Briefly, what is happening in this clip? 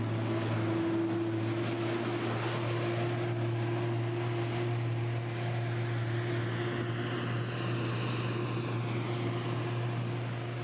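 A loaded truck driving past and away along a highway: a steady low engine drone with tyre noise.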